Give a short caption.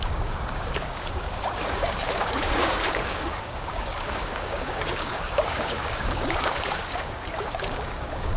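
Aquarium water trickling and gurgling.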